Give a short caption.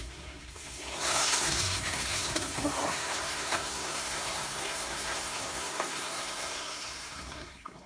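A 1982 Kohler Kingston toilet flushing.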